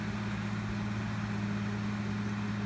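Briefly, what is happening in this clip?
Asphalt cold-milling machine working the street with a steady low diesel drone.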